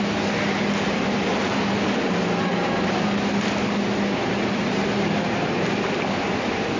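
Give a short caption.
Steady hum of ventilation machinery in an indoor pool hall: an even air noise under a low drone, with a few faint clicks.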